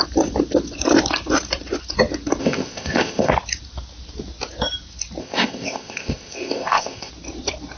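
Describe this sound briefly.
A person chewing food close to the microphone, with crisp crunching bites and small wet mouth clicks in an uneven rhythm.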